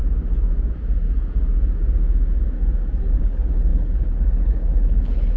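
Steady low rumble of the MS Chi-Cheemaun car ferry's engines as the ship docks.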